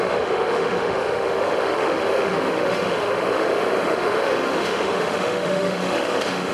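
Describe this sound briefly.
Pacer diesel railbus pulling away.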